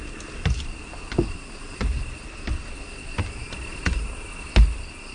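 Footsteps climbing wooden stairs, a dull thud about every two-thirds of a second, over a steady high insect buzz.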